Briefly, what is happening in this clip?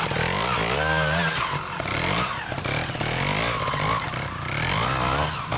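Trials motorcycle engines revving up and down, the throttle opened and closed again and again as the bikes claw up a steep slope over branches, stumps and stones.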